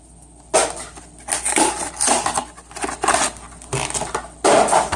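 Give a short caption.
Trading-card booster pack wrappers being torn open and crinkled, in two bouts.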